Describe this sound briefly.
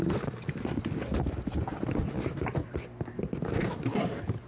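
Rapid scratching, rustling and knocking on a cardboard box with a cat inside. It comes in two long spells.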